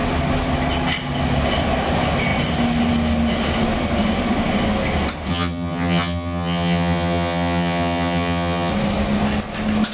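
Light-rail tram running on street-side track, heard from the driver's cab: a steady motor hum whose pitch shifts up and down over the rumble of wheels on rail, with a few knocks from the running gear.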